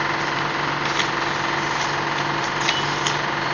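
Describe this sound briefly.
A steady mechanical hum with a few fixed tones, unchanging throughout, with scattered light clicks and crinkles of paper being folded and creased by hand.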